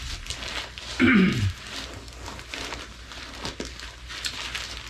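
Rustling and crinkling of the packed reserve parachute and its container pocket as they are pushed and tucked in by hand, with a short falling voice-like sound about a second in.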